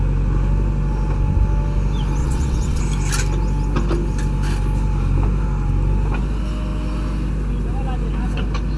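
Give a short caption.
JCB backhoe loader's diesel engine running steadily under load as its backhoe bucket digs sand, with a few sharp knocks from the bucket and arm.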